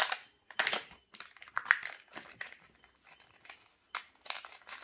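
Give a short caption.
Kinder Joy egg being unwrapped and opened by hand: plastic wrapping crinkling and tearing, the plastic capsule clicking, and a paper leaflet rustling as it is unfolded.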